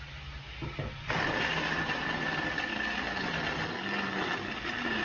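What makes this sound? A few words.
blender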